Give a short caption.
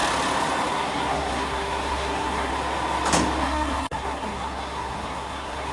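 Diesel railcar of the Hanayome Noren train idling at the platform: a steady engine hum with a deep drone beneath, broken by two brief clicks.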